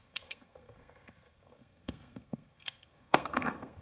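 Box cutter slicing through the seal of a cardboard product box, heard as a few short scrapes and clicks. A louder cardboard rush comes a little over three seconds in as the lid is pulled open.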